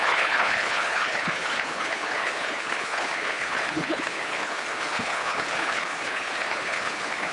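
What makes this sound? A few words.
audience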